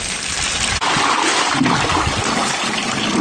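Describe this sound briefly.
Water pouring steadily from an outdoor pipe tap onto a concrete wash slab.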